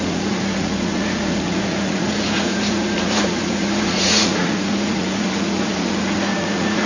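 Steady electrical hum with a background hiss, and a few soft brushing swishes about two, three and four seconds in as the massage hands move over oiled skin.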